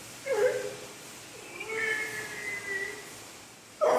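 Two pitched vocal sounds: a short one about half a second in, then a longer, drawn-out one from about two seconds to past three seconds.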